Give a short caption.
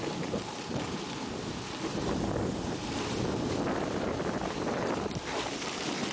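Wind rushing over the microphone of a camera carried down the slope by a snowboarder, mixed with the hiss and scrape of the snowboard's edges on snow.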